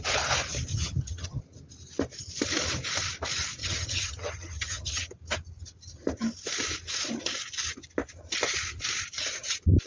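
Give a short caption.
Hands crushing, raking and rubbing baking soda powder: a crunchy, scratchy rustle in short irregular bursts, sped up, with a few sharp clicks.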